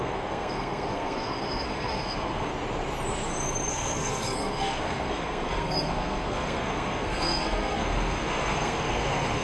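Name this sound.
background noise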